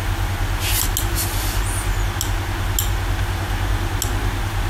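Computer mouse clicks, about seven single clicks spread unevenly over six seconds, over a steady low hum.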